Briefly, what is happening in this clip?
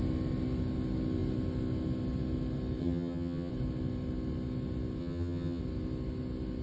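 Boeing 757-200's Pratt & Whitney PW2000 turbofan running at taxi thrust, heard from inside the cabin: a steady hum with several held tones over a low rumble, easing slightly in level.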